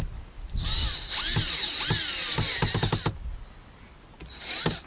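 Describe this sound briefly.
Bauer cordless drill driving screws through a rub rail end cap into the boat's side.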